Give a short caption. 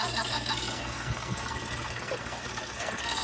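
Swaraj tractor's diesel engine running.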